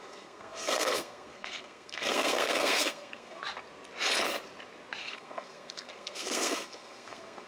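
A person slurping up saucy black-bean instant noodles (Jjapaghetti) with chopsticks: four noisy slurps, the second the longest at nearly a second, with small mouth clicks between.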